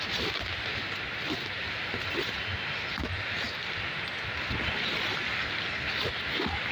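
Footsteps through forest undergrowth, with leaves brushing and a few sharp snaps of twigs, the loudest about halfway through, over a steady high background hiss.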